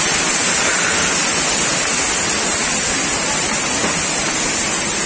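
A steady, even rushing noise of the outdoors, with a few faint ticks.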